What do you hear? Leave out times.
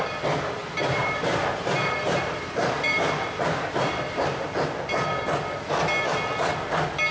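Tweetsie Railroad's narrow-gauge steam locomotive No. 190 working.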